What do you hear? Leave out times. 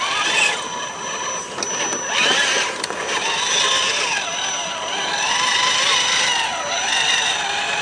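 Electric motor and gear whine of an RC scale crawler truck driving through muddy water, the pitch wavering and sliding up and down with the throttle, with a couple of louder surges.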